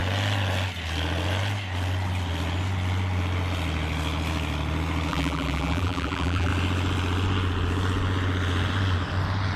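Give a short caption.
Big diesel tractor engines working under heavy load as they pull ploughs, a loud, steady deep drone.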